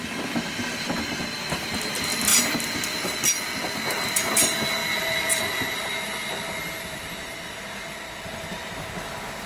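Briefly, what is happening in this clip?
Stadler KISS double-deck electric multiple unit pulling away.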